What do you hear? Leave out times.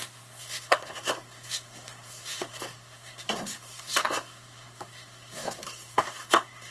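Wooden arbor boards being set down one after another into notched wooden rails, making irregular sharp wooden knocks and clacks.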